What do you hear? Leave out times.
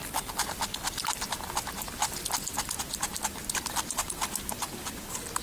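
Close-up eating sounds: a person chewing and crunching a meal of rice, fish and raw greens, with a metal spoon scraping and tapping on bowls. These come as many short, sharp clicks at an irregular pace throughout.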